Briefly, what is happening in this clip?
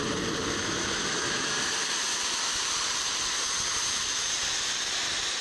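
Small model turbine jet engine of an RC J-10 running on the ground: a steady turbine whine with a rushing hiss.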